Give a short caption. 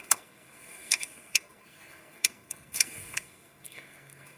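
Hand tools clicking and knocking against the metal of a Bosch VE rotary diesel injection pump as its central fuel-delivery screw is worked on, about a dozen irregular sharp clicks with pauses between. The engine is not running.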